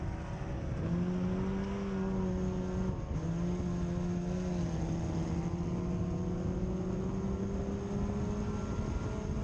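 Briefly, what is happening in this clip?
Four-cylinder engine of an IMCA Sport Compact dirt-track race car, heard from inside the cabin, running hard at high revs with its pitch slowly climbing.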